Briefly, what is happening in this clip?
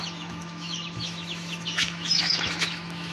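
Newly hatched chicks peeping.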